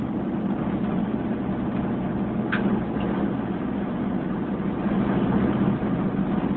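1984 Ford F-250's 6.9-litre V8 diesel running at a steady cruise, heard from inside the cab, with tyre noise from the chip-seal road surface. A brief click about two and a half seconds in.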